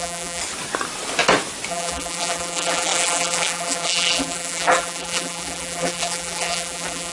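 Light clicks and ticks with soft crinkling as an SMD3528 LED strip is wound by hand around the ornament's post. The sharpest click comes about one and a half seconds in, with a brief crinkly rustle around three to four seconds in.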